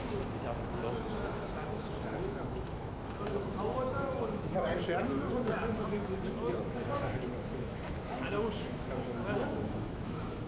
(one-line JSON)
{"title": "Berlin: Vermessungspunkt Friedelstraße / Maybachufer - Klangvermessung Kreuzkölln ::: 24.06.2010 ::: 01:35", "date": "2010-06-24 01:35:00", "latitude": "52.49", "longitude": "13.43", "altitude": "39", "timezone": "Europe/Berlin"}